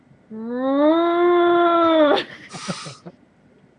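A person's voice making a drawn-out, whining animal-like cry in place of words, rising at first then held steady for about two seconds before cutting off suddenly. A short breathy noise follows.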